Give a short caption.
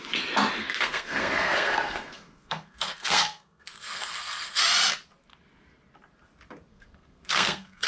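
Cordless impact driver run in several short bursts on the 5/16 screws of an Onan twin's stator, with knocks and clatter of tools being handled in between.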